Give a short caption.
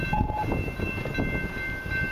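CN freight train approaching, heard at a distance as a low rumble. Several steady high tones hold throughout.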